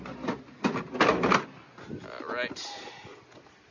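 Knocks and clatter of a hard tool case being handled and lifted into a steel tool cabinet: several sharp hits in the first second and a half, then a short mutter.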